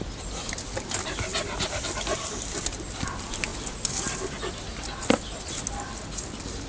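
Rottweiler puppies panting, with faint scattered clicks and scrapes of paws on gravel; one sharper click about four and a half seconds in.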